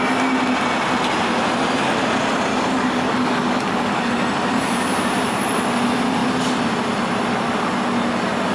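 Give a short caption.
Steady road traffic on a busy city street.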